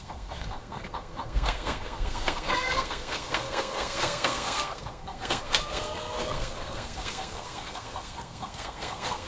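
Hens clucking and calling over and over, some calls drawn out, with rustling and knocks as a plastic bin of dry pine needles is tipped out onto the ground.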